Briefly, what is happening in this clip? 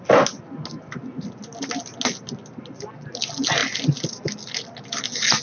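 Foil trading-card pack being torn open and crinkled, with short rustles as the cards are pulled out of the wrapper.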